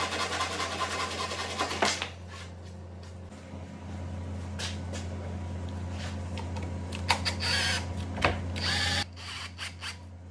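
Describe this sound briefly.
Power-tool work in a woodshop: a cordless drill with a countersink bit runs into wood.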